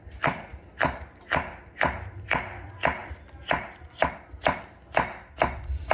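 Knife chopping a red chili pepper on a board: a steady series of sharp chops, about two a second.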